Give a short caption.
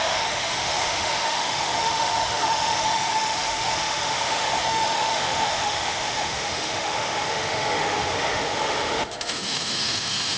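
Exhaust-shop fabrication noise.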